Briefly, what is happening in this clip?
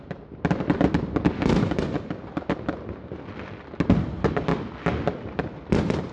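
Many aerial fireworks going off at once: an unbroken barrage of sharp bangs, close together and without a pause.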